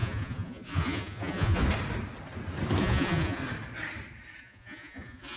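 Judo practice on tatami mats: scattered thuds and shuffles of bodies and bare feet on the mat, with a heavier thump about three seconds in as a partner is thrown.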